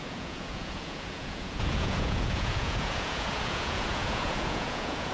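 Steady rush of falling and flowing water from a waterfall and the fast river below it. About two seconds in, the rush turns suddenly louder and deeper.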